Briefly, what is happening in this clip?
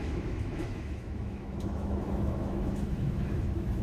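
Train running on the track.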